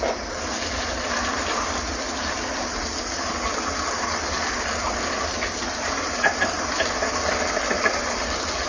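Steady hiss of a garden hose spraying water against a wooden fence, with a few short knocks in the second half and a sharper one near the end.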